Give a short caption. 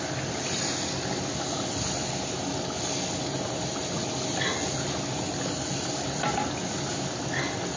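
Egg-and-flour batter sizzling in thin lines on a hot, lightly oiled frying pan: a steady hiss.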